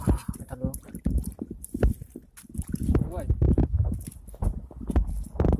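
Irregular splashing and sloshing of shallow water as a hand gropes for fish between rocks, with short dull knocks, under brief excited exclamations.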